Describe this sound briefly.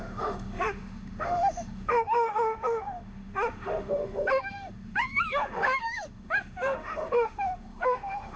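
A yard of sled dogs barking, yipping and howling, many at once and without a break, over a steady low hum.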